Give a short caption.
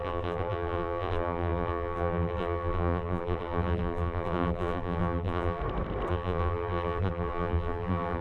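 Wind rushing over the bike-mounted GoPro Hero 3 microphone, with road-bike tyres rumbling on asphalt during a fast descent. It is a loud, steady noise with a faint steady whistle held over it.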